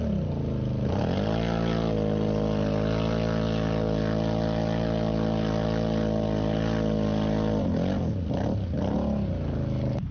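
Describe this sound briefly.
ATV engine revved in repeated quick rises and falls.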